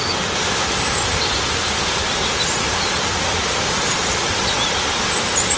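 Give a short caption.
Waterfall plunging over rock into a pool below, a steady, unbroken rush of water. A few faint high chirps sound now and then over it.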